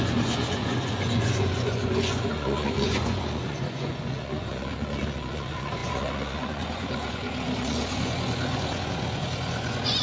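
Diesel tractor engine running steadily under load while pulling a rotary tiller through soil, the drone dropping a little about halfway through and rising again near the end.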